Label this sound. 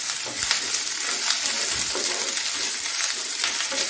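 frying food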